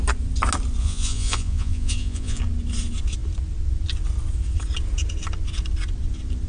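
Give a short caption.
Small 3D puzzle pieces being handled and fitted together: scattered light clicks and scrapes.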